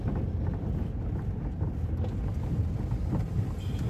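Steady low rumble of a car's tyres on a dirt road, heard from inside the moving car's cabin.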